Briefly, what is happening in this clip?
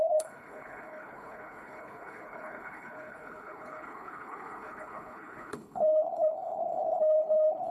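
Morse code (CW) signal received on an Icom IC-R71E shortwave receiver on the 20 m band, heard as a loud keyed tone of dots and dashes with band hiss behind it. Four sharp clicks come as the Daiwa AF-606K audio filter is switched.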